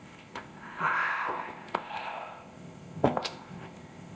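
A long breathy exhale, like a heavy sigh, then a few short, sharp knocks.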